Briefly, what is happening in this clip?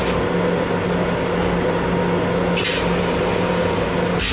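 Inside the restroom of a Long Island Rail Road M7 electric railcar: the car's steady hum and rushing noise, with a few sharp clicks, short hisses, and three brief pitched whines.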